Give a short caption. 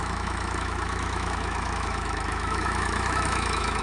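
Sonalika DI 47 tractor's diesel engine running steadily as it pulls a nine-tine cultivator through tilled soil.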